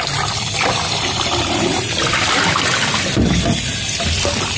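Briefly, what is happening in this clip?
Tap water running into a stainless steel bowl in a sink while a hand rubs and splashes pork bones and meat to rinse them, with a few sharper knocks and splashes now and then.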